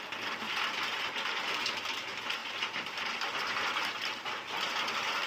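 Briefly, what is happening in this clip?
Heavy hailstorm: hailstones and rain pelting the ground in a loud, steady, dense patter of many small impacts.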